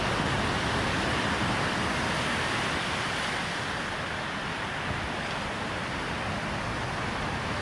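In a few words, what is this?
waves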